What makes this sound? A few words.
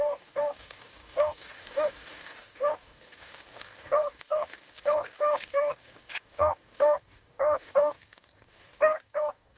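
dog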